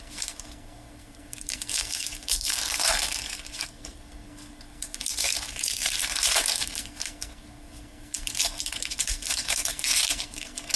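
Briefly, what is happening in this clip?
Foil wrappers of Bowman baseball card packs crinkling and tearing as the packs are ripped open, in repeated bursts with short pauses between.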